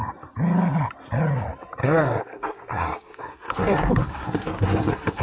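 Dobermann giving about five deep barks in a steady rhythm. From about two thirds of the way in, scuffling and knocking follow as the dog engages the helper's padded bite suit.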